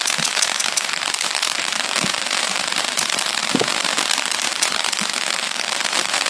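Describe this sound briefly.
Continuous dense crackling and rustling, with many sharp clicks coming thick and fast throughout.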